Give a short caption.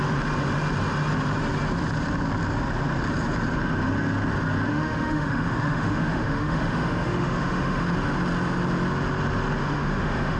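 Racing engines running continuously, their pitch rising and falling.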